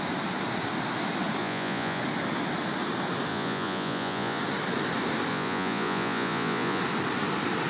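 The Great Falls of the Passaic River, a large waterfall in heavy flow, making a loud, steady, unbroken rush of falling water.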